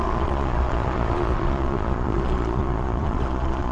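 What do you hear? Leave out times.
Motor vehicle running, with steady low road rumble and an engine tone that rises and falls.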